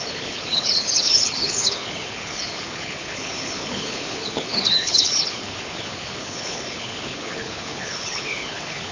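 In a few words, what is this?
bird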